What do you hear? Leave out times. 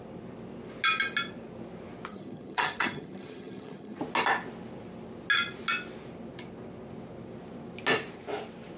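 Metal spoon clinking and scraping against glass baking dishes as sauce is spread, in about twenty irregular taps and scrapes, some ringing briefly.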